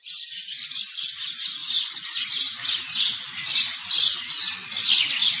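Birds chirping and singing: many short, high chirps that fade in and grow louder, faint overall.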